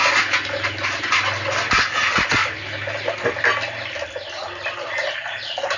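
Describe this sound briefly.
Water running and splashing steadily, as from a tap filling a container.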